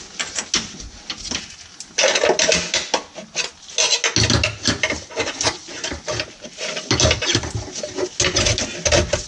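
Handling noise as gloved hands fit a new metal fuel filter to the steel fuel lines: irregular clicks, clinks and knocks, with a few duller thumps.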